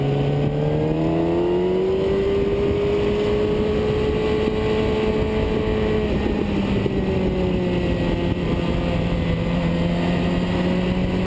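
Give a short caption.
Car engine running as it drives.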